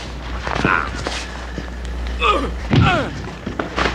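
A hard thud about three seconds in, the loudest sound here, with a man's voice crying out and falling in pitch around it; a fainter vocal sound comes about a second in.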